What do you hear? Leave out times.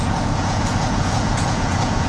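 Class 47 diesel locomotive's Sulzer twelve-cylinder engine idling steadily while standing.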